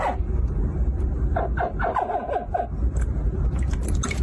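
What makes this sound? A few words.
crocodile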